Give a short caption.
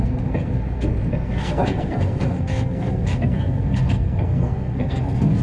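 Tractor-drawn ladder fire truck driving, heard from inside its rear tiller cab: a steady low rumble of engine and road, with scattered light rattles and clicks.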